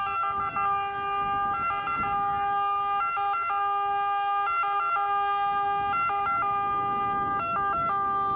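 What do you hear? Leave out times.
Ambulance sirens sounding with a two-tone pattern switching back and forth.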